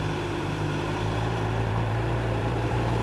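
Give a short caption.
Kubota 3.3-litre four-cylinder turbo diesel of a Bobcat A300 skid steer running under throttle as the machine drives and turns.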